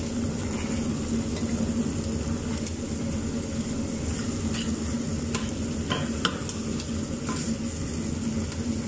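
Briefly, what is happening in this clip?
Chicken pieces simmering and sizzling in a thin spiced sauce in a stainless steel pot.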